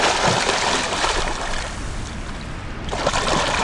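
Water splashing and churning in repeated bursts as a hooked pike thrashes at the surface while being landed.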